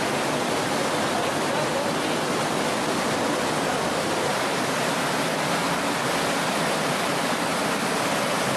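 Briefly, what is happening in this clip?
Small waterfall spilling into a rock pool: a steady, even rush of falling water.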